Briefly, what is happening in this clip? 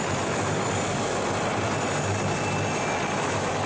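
Mil Mi-2 helicopter flying low overhead.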